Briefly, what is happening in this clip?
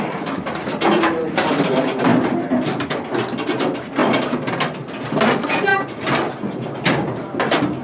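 Irregular footsteps and sharp knocks on a submarine's metal deck and fittings, with low murmured voices underneath.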